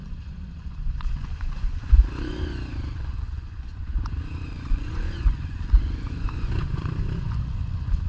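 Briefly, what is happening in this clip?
Dirt bike engines revving up and down under load on a steep rocky climb, with scraping and clattering.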